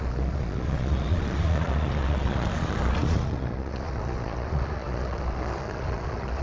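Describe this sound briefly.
Ice-rink ambience during a hockey game: a steady rushing noise with a strong low rumble and no distinct events.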